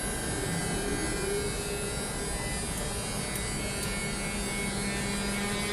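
Siemens Vectron electric locomotive starting a freight train from a standstill: its traction converters and motors hum with several steady tones, one of them slowly rising in pitch as the locomotive gathers speed.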